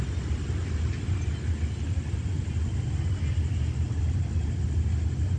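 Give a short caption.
GE diesel-electric locomotive (Thai GEA class, No. 4535) approaching at the head of an express train: a low rumble that slowly grows louder.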